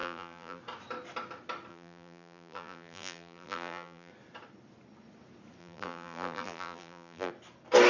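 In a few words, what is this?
chop saw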